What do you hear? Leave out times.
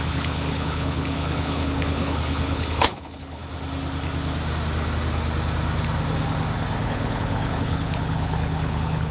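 A 1978 Dodge van's 318 V8 idling steadily, with four sharp knocks along the way.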